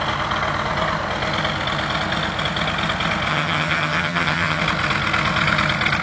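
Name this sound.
motorcycle engine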